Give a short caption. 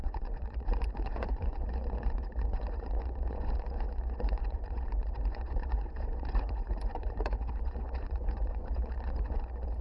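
Mountain bike ridden over a gravel track, heard from a camera mounted on the bike. Wind rumbles steadily on the microphone, under a continuous crunch and rattle from the tyres and the bike.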